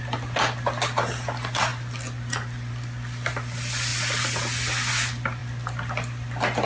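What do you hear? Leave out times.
Dry oatmeal cookie mix poured from pouches into a plastic mixing bowl.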